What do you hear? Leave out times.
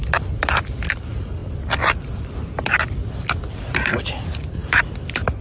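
A metal spoon clinking and scraping against a cast-iron skillet as chunks of meat in gravy are stirred. The clicks are sharp and irregular, over a steady low rumble.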